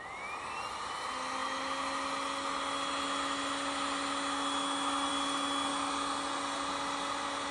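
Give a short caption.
A few clicks.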